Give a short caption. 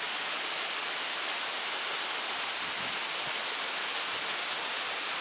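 Steady rush of falling water: a waterfall and the stream below it cascading over rocks, an even hiss heavy in the high end.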